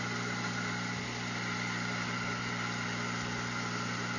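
Hot-air rework station heat gun running at maximum airflow: a steady fan hum with an even rush of air. It is heating up toward its 350-degree set temperature.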